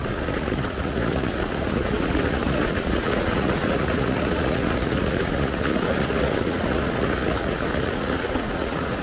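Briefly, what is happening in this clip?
Heavy rain falling on a paved street: a steady, dense hiss of rain on wet ground.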